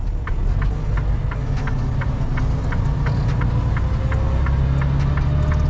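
Semi truck's diesel engine running under way, heard from inside the cab as a steady low rumble, with an even ticking about three times a second.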